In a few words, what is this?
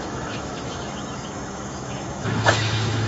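trolling motor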